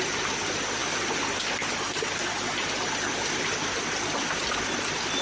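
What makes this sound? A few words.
forest ambience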